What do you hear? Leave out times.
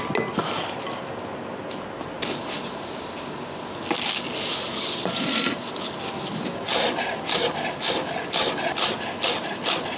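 Chef's knife chopping spring onions on a wooden cutting board.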